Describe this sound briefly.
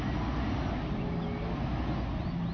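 XCMG XCA60 all-terrain crane truck's diesel engine running as the truck moves slowly across a lot: a steady low rumble.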